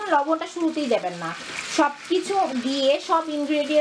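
Chunks of green apple sizzling in hot oil in a frying pan, with a person's voice over it.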